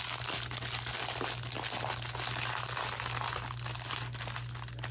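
Clear plastic packaging of diamond painting drills crinkling and rustling as it is handled, in a dense run of irregular crackles.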